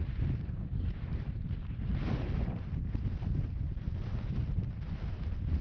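Wind buffeting the microphone: a steady low rumble, with a stronger gust about two seconds in.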